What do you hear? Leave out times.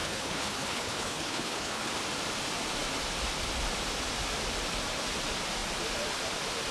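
Waterfall of many thin streams pouring over a mossy rock face into a shallow pool: a steady, even rushing hiss.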